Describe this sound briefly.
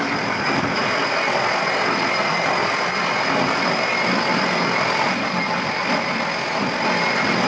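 Hand-held angle grinder with a polishing pad running steadily against a terrazzo floor: a high motor whine over a grinding rub.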